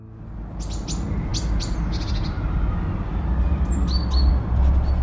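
Small birds chirping, a few quick high chirps at a time, with one call falling in pitch near the end, over a steady low outdoor rumble that fades up from silence just after the start.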